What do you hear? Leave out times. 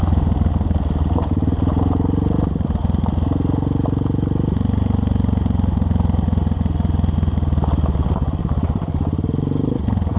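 Honda CRF230M's air-cooled single-cylinder four-stroke engine running under way.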